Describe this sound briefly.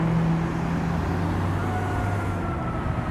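Fire truck siren wailing in uneven rises and falls.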